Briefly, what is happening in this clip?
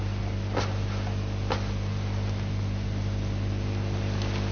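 Footsteps on a wooden floor.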